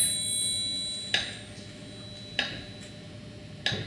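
Clock ticking slowly and evenly, four ticks about one and a quarter seconds apart. The first tick carries a brief high ringing tone.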